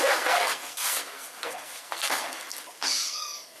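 The zip on a nylon backpack's rear hydration compartment is pulled open in several short strokes, with the fabric rustling as the flap is folded back.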